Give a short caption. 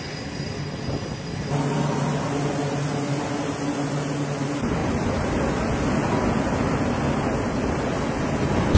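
Jet aircraft engine noise on an aircraft carrier's flight deck.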